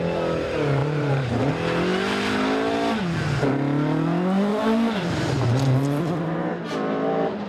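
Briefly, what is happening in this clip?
Rally car engines driven hard, a Ford Escort among them, revving up and dropping back again and again on the gear changes and into corners. Tyres squeal briefly a couple of times.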